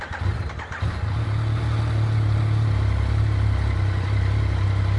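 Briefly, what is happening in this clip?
A 2019 Yamaha MT-09's three-cylinder engine starts just after an oil change, run so the fresh oil circulates.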